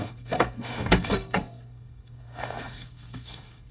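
A few light knocks and clicks, bunched in the first second and a half, from a metal-framed picture being gripped and tilted by hand.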